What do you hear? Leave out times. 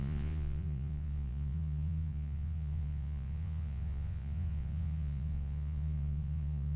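Car engine running steadily at low revs with a low hum.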